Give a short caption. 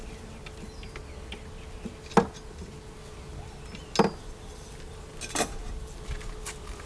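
Honey bees humming steadily at an open hive, with sharp knocks of wooden hive frames being set into the box.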